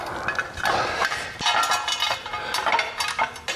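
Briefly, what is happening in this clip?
Metal skid plate clinking and scraping against a motorcycle's frame and mounting brackets as it is fitted by hand: a quick, irregular run of light metallic clicks and rattles.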